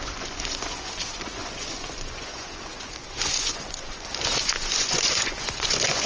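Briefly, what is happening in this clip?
Footsteps crunching and crackling through dry grass and dead branches on a steep slope, with brush rustling.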